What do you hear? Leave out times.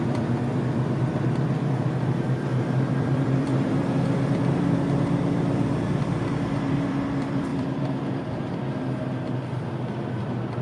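Truck's diesel engine running at low speed, heard from inside the cab, its pitch rising and falling a little.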